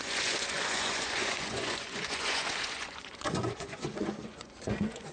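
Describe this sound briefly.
Plastic bubble wrap being pulled open and crinkled by hand as it is unwrapped from a packed item.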